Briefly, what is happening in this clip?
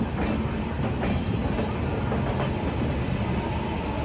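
Amrit Bharat Express coaches and their WAP-5 electric locomotive rolling slowly past on the adjacent track. The wheels click over the rail joints over a steady rumble.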